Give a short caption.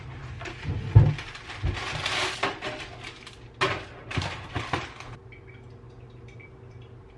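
Kitchen prep handling: plastic packaging rustling and crinkling, with dishes and utensils clinking on the counter.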